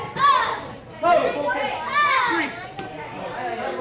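Children's voices shouting: three loud calls, each rising then falling in pitch, about a second apart.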